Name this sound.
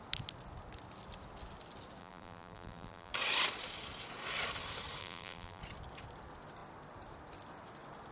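RC car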